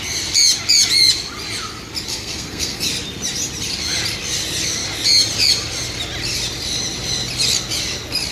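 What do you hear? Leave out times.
Many birds squawking and chirping in short, repeated, shrill calls.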